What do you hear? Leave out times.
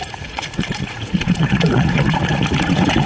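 A scuba diver's exhaled bubbles from the regulator heard underwater.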